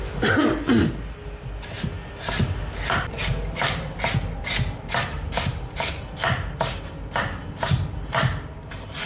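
Kitchen knife chopping food on a cutting board, steady sharp strikes about three a second, after a louder knock with a short ringing clatter about half a second in.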